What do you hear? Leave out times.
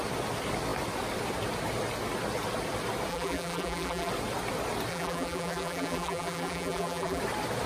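Steady rushing of a creek's running water.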